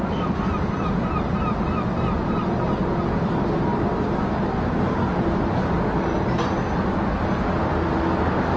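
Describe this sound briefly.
Airbus A380 jet airliner passing overhead at a few thousand feet on its approach, heard as a steady, even rumble of distant jet engine noise.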